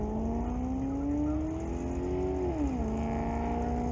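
Ford Ranger pickup's engine pulling through a gear, its pitch rising steadily, then dropping quickly about two and a half seconds in as it shifts up, then climbing again, over a steady low rumble.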